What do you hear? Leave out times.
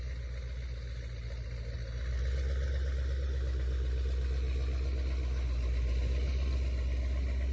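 Modified Jeep Grand Cherokee Trackhawk's supercharged 6.2-litre V8 idling and creeping at low speed with a steady deep exhaust note.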